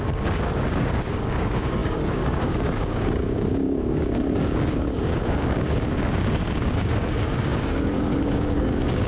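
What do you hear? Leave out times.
KTM 690 Enduro's single-cylinder four-stroke engine running at speed, with wind rushing over the microphone.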